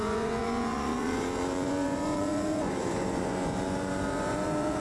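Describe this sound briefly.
MV Agusta F3 800 RC's three-cylinder engine under hard acceleration on track.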